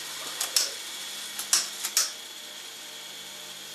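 Telex ACC-4000 cassette duplicator running with a steady whir and hum. A handful of sharp mechanical clicks comes from about half a second to two seconds in, after which the running is a little quieter.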